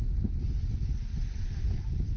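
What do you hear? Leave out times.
Wind buffeting the microphone: a loud, gusty low rumble throughout, with faint voices in the background.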